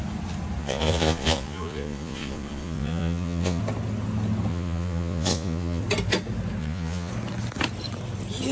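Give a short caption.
Gas station fuel pump running with a steady low hum while filling a car, with scattered clicks and clunks from the nozzle and hose being handled.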